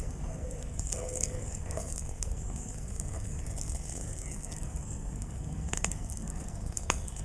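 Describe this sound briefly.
Woodlice frying in a hot cast iron skillet over a small wood fire, popping like popcorn: scattered sharp pops and crackles.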